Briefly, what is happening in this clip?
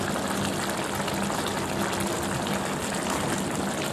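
Thick gravy bubbling as it simmers in a pan while a wooden spatula stirs through it, with small ticks and scrapes over a steady bubbling hiss. A faint steady hum runs underneath.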